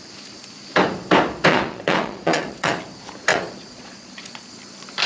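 A hammer striking in a quick run of seven blows, about two to three a second, then one more blow near the end.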